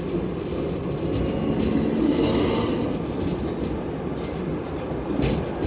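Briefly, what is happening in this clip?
Hong Kong double-decker tram running along its street track, heard from inside the upper deck: a steady rumble and rattle of the car with a low motor hum that comes and goes.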